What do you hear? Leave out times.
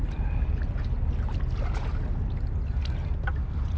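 A plastic sit-on-top kayak is climbed out of at a floating dock and handled.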